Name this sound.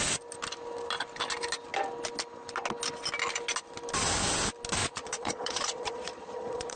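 table saw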